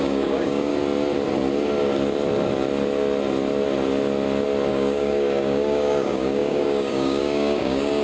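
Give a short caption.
A vehicle engine runs with a wavering pitch.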